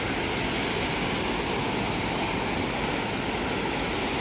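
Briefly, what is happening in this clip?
Fast, silt-laden mountain river rushing over boulders: a steady, unbroken rush of turbulent water.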